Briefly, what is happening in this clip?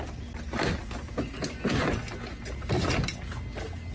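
Clicks, knocks and rattles of hand work in a car's engine bay as the plastic fan shroud and its clips are worked loose.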